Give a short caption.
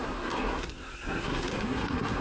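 Mountain bike descending a rough downhill trail: steady wind rush on the camera microphone with tyre and bike rattle, dipping briefly a few times.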